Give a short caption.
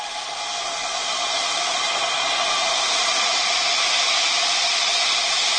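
GWR 4-6-0 steam locomotive No. 2999 'Lady of Legend' giving one short whistle blast.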